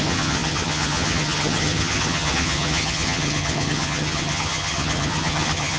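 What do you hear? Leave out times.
Diesel engine of a two-wheel walking tractor running steadily with an even chugging, pulling a potato digger through the soil.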